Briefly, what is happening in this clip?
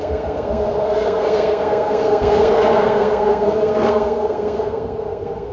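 Interior of a BART rapid-transit train car in motion: a steady motor whine over rail rumble and wheel clatter.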